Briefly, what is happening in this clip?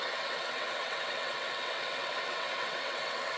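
Handheld gas blowtorch burning with a steady hiss as it heats an aluminium joint for brazing with a filler rod.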